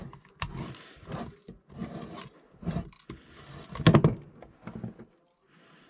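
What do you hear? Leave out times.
Metal clinks and knocks of a wrench turning an old modulating furnace gas valve loose on its gas pipe and handling the removed valve, with heavy breathing and grunts of effort.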